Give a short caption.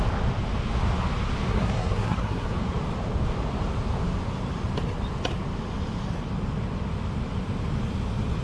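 Low steady rumble of wind and surf with a few stray clicks.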